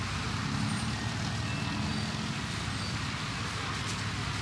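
Busy outdoor ambience: a steady low engine drone under the murmur of a crowd.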